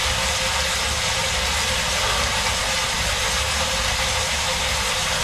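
Smart indoor bike trainer whirring steadily under pedalling: a constant low rumble with a faint hum.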